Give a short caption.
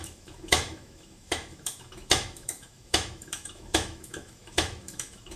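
Hand plunger pump on the fuel tank of a Clayton and Lambert plumber's furnace being stroked to pressurise the tank.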